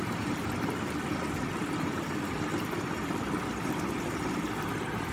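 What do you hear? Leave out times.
Steady running noise of aquarium aeration: an air pump's hum under the continuous bubbling of air stones in the tank water.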